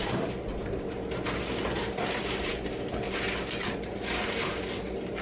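Rummaging in an open refrigerator: scattered knocks and clatters of containers and door-shelf items being moved, over a steady background hiss.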